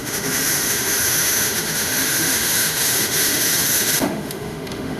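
Razor-blade scraper scraping hard water deposits off a granite countertop, a steady dry rasp. It stops suddenly about four seconds in with a short click as the blade lifts off.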